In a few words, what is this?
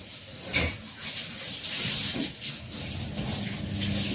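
water tap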